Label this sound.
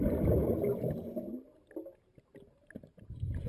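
scuba bubbles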